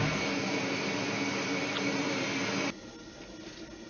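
A steady whir of a running machine, like a fan, that cuts off abruptly about three seconds in, leaving a faint hiss.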